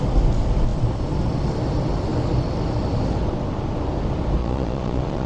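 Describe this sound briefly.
Hong Kong Light Rail Phase 5 vehicle heard from inside the cabin, a low rumble as it slows into a stop.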